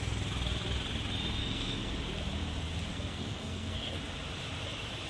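A motor vehicle engine running steadily, with street traffic noise, slowly growing fainter.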